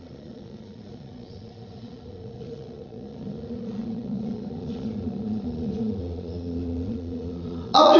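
A low steady hum and rumble with a couple of faint droning tones, slowly growing louder. Over it come a few faint strokes of a marker writing on a whiteboard.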